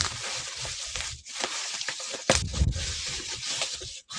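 Plastic bubble wrap crinkling and rustling as it is pulled off books packed in a cardboard box, with a louder crackle about halfway through.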